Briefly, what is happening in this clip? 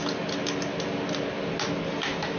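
Hand tools being worked and handled: scattered clicks and ratchet clicks.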